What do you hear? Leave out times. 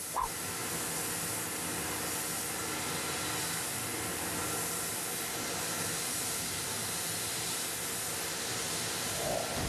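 Tormach PCNC 1100 CNC mill chamfering an aluminium gear: a steady hiss of the coolant spray nozzle over the running spindle's tone, with the machine's motor pitch repeatedly rising and falling as the tool works around the gear teeth.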